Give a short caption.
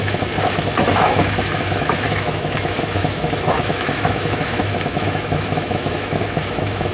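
Spinach and king prawns sizzling in a non-stick frying pan while a wooden spatula stirs them, with occasional short knocks of the spatula against the pan.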